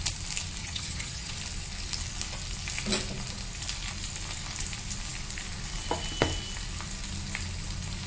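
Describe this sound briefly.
Garlic cloves, dried red chillies and mustard and cumin seeds frying in hot oil in a kadai for a tempering.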